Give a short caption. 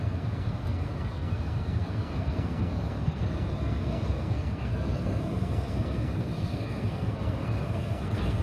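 EMD diesel switcher locomotive running at low throttle as it moves slowly along yard track, a steady low rumble.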